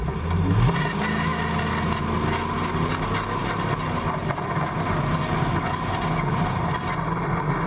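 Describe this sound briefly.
Stroked LS V8 of a rear-engined tube-chassis rock bouncer, heard from inside its cage, running hard under acceleration.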